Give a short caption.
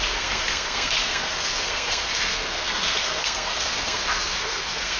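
Steady rain falling into a shallow puddle: a constant hiss with frequent, separate drop splashes close by.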